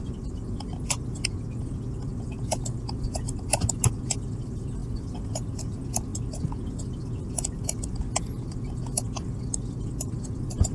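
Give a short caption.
Computer mouse clicking irregularly and quickly, dozens of short sharp clicks, over a faint low room hum, as a brush mask is painted in sped-up footage.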